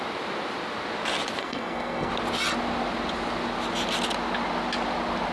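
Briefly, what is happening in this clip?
Scattered light clicks and taps from hands laying cheese and toppings on a pizza in a Dutch oven, over a steady hiss.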